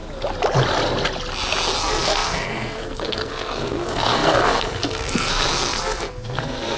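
Sea water lapping and splashing against a small wooden outrigger boat's hull, with a few louder swishes and a faint steady hum underneath.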